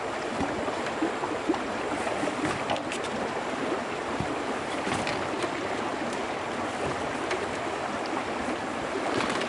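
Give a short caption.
Stream water running steadily, with a few short, louder sounds now and then.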